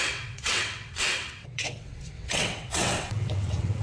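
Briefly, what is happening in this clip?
Hammer striking a steel punch to drive the rivets out of a motorcycle clutch sprocket's plate held in a bench vise.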